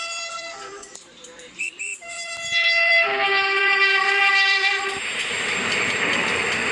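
Diesel train's horn sounding several blasts, the last and loudest held about two seconds, followed by the steady rushing noise of the train running past.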